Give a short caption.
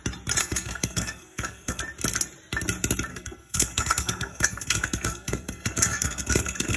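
Corn kernels popping fast in butter and oil in a cooker under a glass lid: a dense, continuous run of sharp pops and crackles.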